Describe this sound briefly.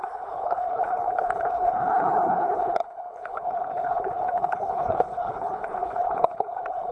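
Muffled underwater sound of shallow seawater picked up by a camera held beneath the surface: a steady dull rush with small clicks and knocks.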